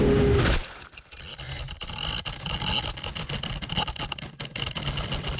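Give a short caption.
Seven-inch FPV drone's motors and propellers whining loudly, the pitch falling.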